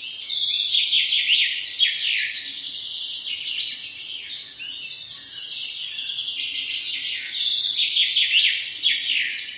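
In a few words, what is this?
birds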